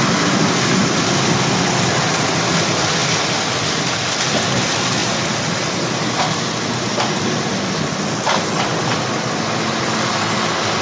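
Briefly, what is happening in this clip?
Heavy articulated lorries driving slowly past on wet tarmac: diesel engines running under a steady wet hiss from the tyres.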